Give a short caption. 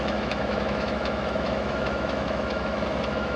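Liebherr T 284 haul truck running.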